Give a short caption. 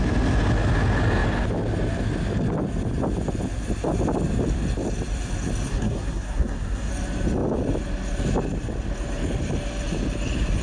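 British Rail Class 56 diesel locomotive running light engine, its Ruston Paxman V16 diesel engine running steadily as it passes. In the later part there is a run of sharp knocks from the wheels over rail joints and points.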